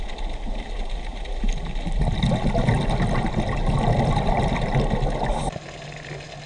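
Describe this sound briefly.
Scuba diver breathing through a regulator underwater.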